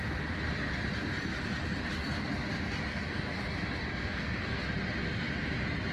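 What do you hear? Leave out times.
A freight train led by a Norfolk Southern SD60 diesel locomotive rumbling past.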